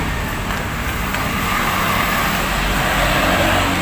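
Steady road traffic noise from a main road just ahead, swelling slightly about three seconds in.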